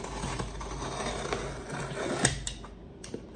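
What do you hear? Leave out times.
Box cutter scraping and slicing along packing tape on a cardboard box, with a run of sharp clicks and taps from the blade and the cardboard. The tape is hard to cut.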